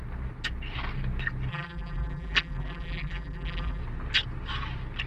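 Close-up chewing of Mister Potato sweet potato crisps eaten with ice cream: a run of crunches and crackles, over a steady low hum.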